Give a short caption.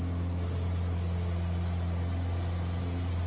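Single-engine light aircraft's piston engine and propeller, heard inside the cockpit.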